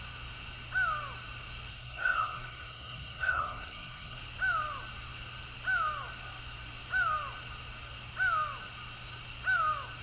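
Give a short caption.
Laughing falcon calling.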